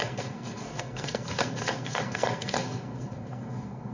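A tarot deck being shuffled by hand: a quick, irregular run of card flicks and slaps that thins out near the end.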